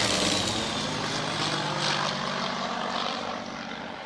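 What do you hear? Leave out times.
Supermarine Spitfire's piston engine and propeller on a low pass overhead.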